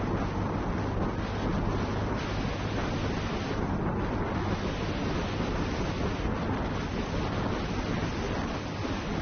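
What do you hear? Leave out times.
Loud, steady wind buffeting the microphone while riding along a road, with a low steady hum underneath.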